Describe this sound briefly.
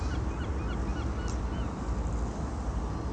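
City street ambience: a steady low rumble of traffic.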